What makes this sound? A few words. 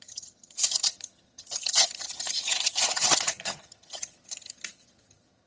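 foil wrapper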